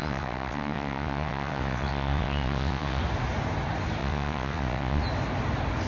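Steady low outdoor background rumble with an even level and no distinct events, plus a few faint high chirps.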